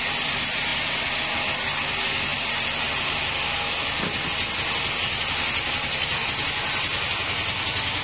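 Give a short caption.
Sawmill band saw ripping lengthwise through a wadang log: a steady, unbroken sawing noise over the low hum of the machine.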